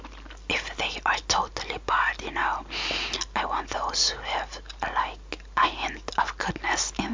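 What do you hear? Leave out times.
Close-miked gum chewing: many quick, wet mouth clicks and smacks, mixed with soft whispered talk.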